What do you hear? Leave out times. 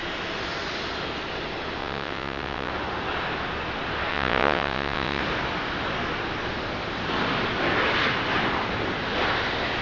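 Boeing 737-800 jet engines during a landing and runway rollout, a steady jet roar.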